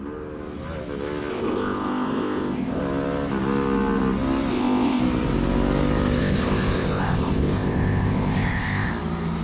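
Motorcycles riding through a bend, their engines getting louder to a peak about five and a half seconds in, the engine notes rising and falling in pitch. The sound cuts off suddenly just before the end.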